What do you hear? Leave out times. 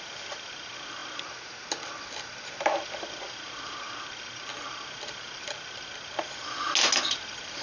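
Light scattered clicks and taps of a small metal craft knife being worked between a glued-on leather strap and a leather holster, prying the strap loose.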